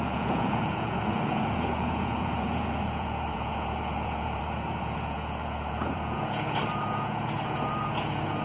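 Diesel engine of a 2005 Daewoo Solar 75-V mini excavator running steadily while the boom and bucket are worked, its note shifting a couple of times as the hydraulic load changes. Over the last third a backup alarm beeps at an even pace.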